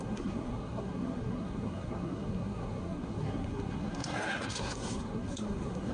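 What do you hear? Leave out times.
Steady low hum inside a parked car's cabin, with a few brief mouth noises of eating and sipping.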